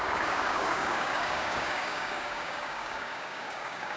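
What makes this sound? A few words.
vehicle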